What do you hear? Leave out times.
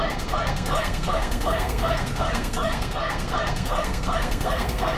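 Digitally effect-processed audio.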